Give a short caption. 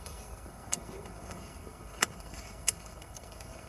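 About seven sharp, short clicks at uneven intervals, two of them in quick pairs, over a faint steady background.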